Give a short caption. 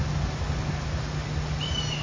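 Steady low buzzing hum of bees working the blossoms.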